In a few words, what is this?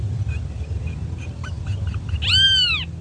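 bird nestling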